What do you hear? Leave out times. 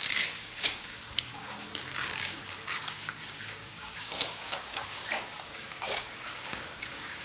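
Knife and gloved hands gutting and deboning raw trout on a cutting board: faint, scattered wet scrapes, squelches and light taps.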